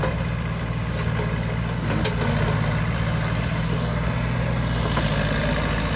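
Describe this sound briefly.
Sumitomo S160 hydraulic excavator's diesel engine running steadily as it digs a ditch.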